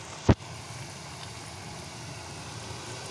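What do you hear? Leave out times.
Pot of beef and green bean stew simmering on a hob, a steady hiss of bubbling liquid.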